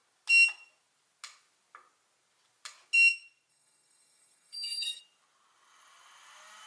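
Button beeper of a hobby balance charger: soft key clicks and two loud single beeps as the menu is stepped through, then a quick run of short beeps as a battery discharge cycle is started. A faint hiss slowly rises near the end.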